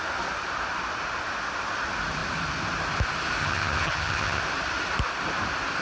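Heavy rain falling steadily, a dense even hiss. About halfway through come three short low thumps, roughly a second apart.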